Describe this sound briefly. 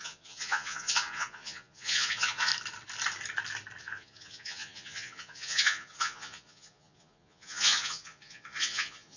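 A set of black plastic measuring cups clattering and clicking against each other as they are handled and sorted.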